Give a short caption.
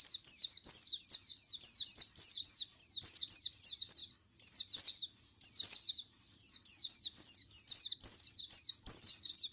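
A large crowd of caged white-eyes (pleci) chirping together in a dense, continuous high-pitched twittering.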